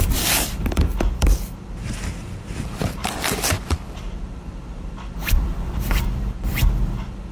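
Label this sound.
tablet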